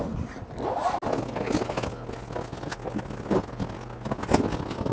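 Fabric of a replacement Bestop soft top rustling and scraping as it is flipped down and pulled by hand over the windshield header, in irregular brushes with several sharper crinkles.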